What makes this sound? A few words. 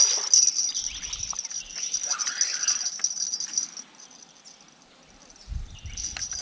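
fish splash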